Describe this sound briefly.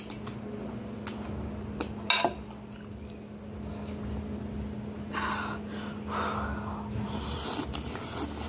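Eating instant noodles with a fork: the fork clinks against a glass dish with many sharp clicks, between bouts of chewing.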